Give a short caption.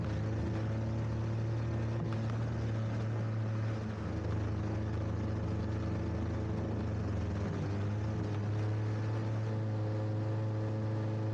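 Snowmobile engine running steadily under way over snow.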